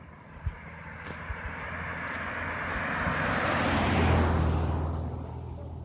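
A road vehicle driving past on the adjacent road. Tyre and engine noise swells over a few seconds, is loudest about three and a half seconds in, then fades away.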